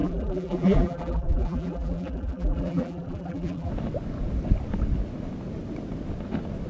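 Wind buffeting the action camera's microphone as a low, steady rumble, with water sloshing around the wader's legs; a short louder knock about a second in.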